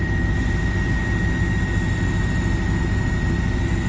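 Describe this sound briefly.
Helicopter in flight, heard from inside the cabin.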